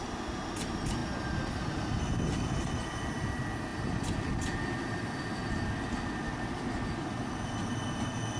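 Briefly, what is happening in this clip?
T4 tram-train (Siemens Avanto) approaching on the rails and running past close by.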